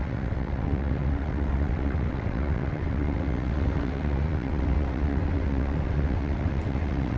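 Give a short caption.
Steady low rumble of city traffic heard from high above the street.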